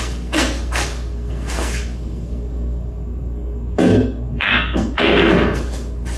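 Pool balls on a pool table: a few faint clicks early on, then three loud sharp knocks in quick succession about four to five seconds in, as cue and balls strike.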